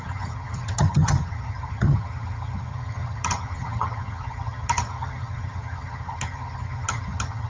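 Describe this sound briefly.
Computer keyboard keystrokes and mouse clicks come as scattered single clicks.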